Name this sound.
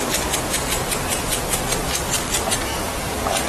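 brush bristles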